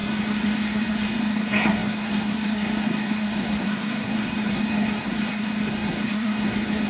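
Macintosh SE running as it boots, a steady hum from its fan and drive, with a single short click about one and a half seconds in.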